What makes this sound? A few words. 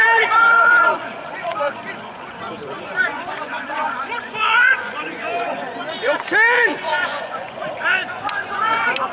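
shouting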